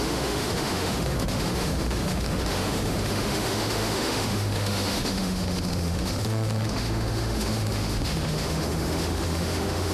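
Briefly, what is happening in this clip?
Classic racing sidecar's engine running hard at racing speed over a loud rushing noise, its pitch shifting up and down through the lap.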